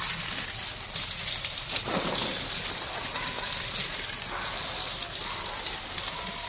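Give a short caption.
Water from a garden hose spraying onto leafy trellised plants.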